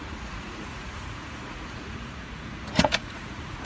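Car door latch clicking: a quick run of three sharp clicks about three seconds in and one more click just before the end, as the rear door of a Sono Sion electric car is unlatched and swung open, over a steady low background hum.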